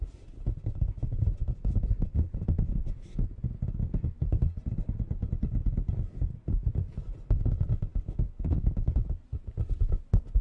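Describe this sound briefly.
Fingers tapping and scratching rapidly on an inflated play ball held close to the microphone.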